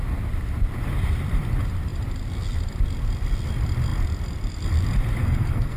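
Wind buffeting the microphone of a camera mounted on a kayak at sea: a steady low rumble that rises and falls in gusts, with a couple of brief bumps.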